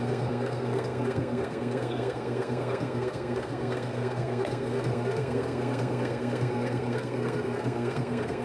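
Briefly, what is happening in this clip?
Electric domestic sewing machine running steadily, stitching through denim: a motor hum under a fast, even needle rhythm.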